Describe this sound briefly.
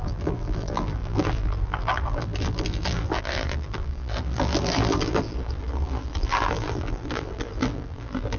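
Wiring harness and plastic connectors of a Mercedes W204 front SAM fuse/relay module being handled and routed: irregular clicks, rustles and plastic knocks.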